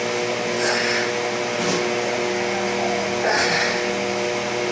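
A steady electrical or mechanical hum with several held tones, with a brief noise about a second in, a single click about two seconds in, and another short noise past the middle.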